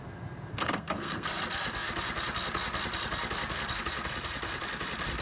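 Electric starter motor on a Troy-Bilt riding mower's engine, powered straight from a truck battery, kicks in about half a second in and spins the engine over steadily and fast, with an even, rapid beat and a hiss. The spark plug is out, so the engine turns freely and cannot fire.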